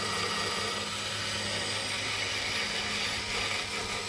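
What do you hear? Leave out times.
Cordless DeWalt drill spinning a wire wheel brush against a rusty metal shaft on a lawn mower transmission, scouring the rust off to make it smooth. The drill runs steadily.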